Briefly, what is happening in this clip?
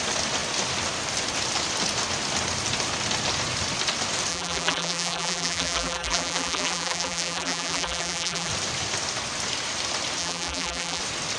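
Steady rain falling on a street and parked cars during a thunderstorm.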